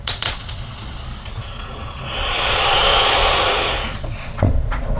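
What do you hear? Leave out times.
Long inhale through a sub-ohm rebuildable dripping atomizer (CLT V3 RDA) fired at 50 watts on a 0.15-ohm coil.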